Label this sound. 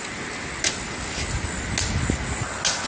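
ambience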